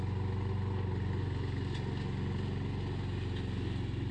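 Lawn mower engine running at a steady speed.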